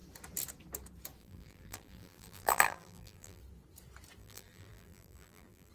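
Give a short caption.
A 3/8-inch ratchet clicking in short irregular runs with small metallic taps and rattles, as a 5/8-inch spark plug socket on an extension loosens a spark plug from the engine.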